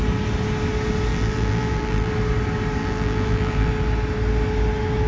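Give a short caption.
A steady mechanical drone.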